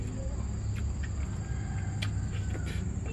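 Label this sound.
rooster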